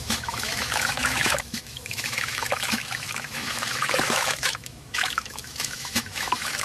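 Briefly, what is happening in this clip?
Hands crumbling soft sand-cement lumps into a basin of water: gritty crumbs trickling and dropping into the water, with small crackles, splashes and sloshing as the hands work in it.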